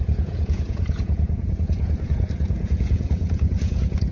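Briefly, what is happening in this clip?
A boat engine running steadily, a low pulsing drone, with a few scattered clicks and rustles from hands sorting wet fish, prawns and water plants in a plastic crate.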